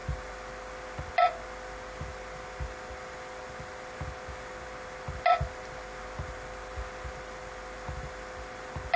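Three sharp computer mouse clicks, about four seconds apart, over a steady faint hum.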